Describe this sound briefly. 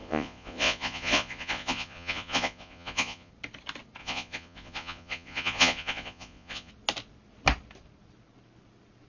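Typing on a computer keyboard.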